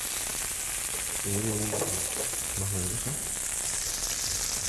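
Poularde breasts frying in a hot pan with a steady sizzle as the skin crisps. A voice murmurs briefly twice near the middle.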